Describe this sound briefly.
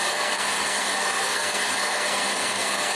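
KitchenAid Artisan stand mixer running steadily with its wire whisk beating eggs and sugar in the steel bowl: a constant motor whine that holds the same pitch throughout.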